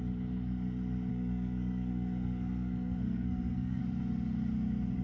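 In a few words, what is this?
car engine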